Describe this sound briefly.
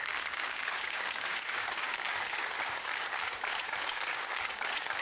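Studio audience applauding, a steady dense clapping that holds at the same level throughout.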